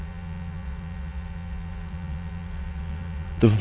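Steady electrical mains hum, a low buzz with many even overtones, running unchanged through a pause in speech; a man's voice starts again near the end.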